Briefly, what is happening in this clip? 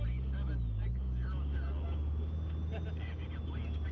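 Mazda Miata's four-cylinder engine heard from inside the open cockpit during an autocross run.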